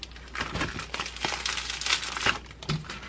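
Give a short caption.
Thin plastic bread bag crinkling as it is handled open and a slice of bread is taken out.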